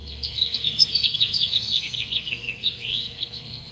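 Birds chirping in a busy chorus of quick, mostly falling calls, thinning out near the end.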